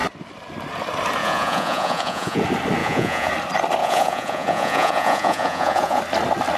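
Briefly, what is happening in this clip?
Small moped scooter engine running at high revs.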